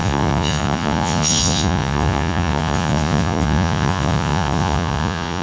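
CrossCountry Voyager diesel multiple unit running past along the platform, its underfloor diesel engines giving a steady low hum, with wheels clicking over the rail joints. A brief high-pitched squeal comes about one and a half seconds in.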